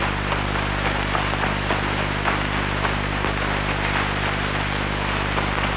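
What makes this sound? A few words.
footsteps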